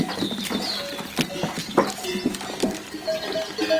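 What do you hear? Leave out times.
A herd of goats with their bells clanking at several pitches, mixed with sharp knocks from two horned bucks butting heads.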